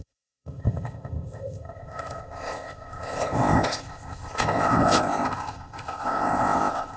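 Gritty scraping of concrete on concrete paving, in several long strokes that grow louder about halfway through: a heavy concrete curbstone being dragged over the paving slabs.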